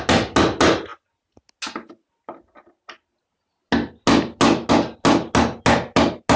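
A hammer striking the end of a flathead screwdriver in quick, even blows, about four a second, chipping old paint out of the slots of sash-pulley screws. A run of blows comes first, then a pause with a few lighter taps, then a second steady run.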